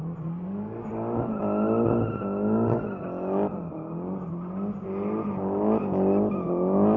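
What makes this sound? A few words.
drift car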